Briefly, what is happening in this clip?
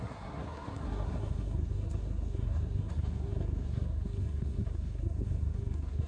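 Off-road vehicle driving over rough ground, its engine running with a wavering whine and many knocks and rattles.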